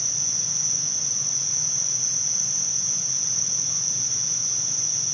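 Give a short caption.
Crickets chirping in a steady, unbroken high-pitched chorus, with a faint low rumble underneath.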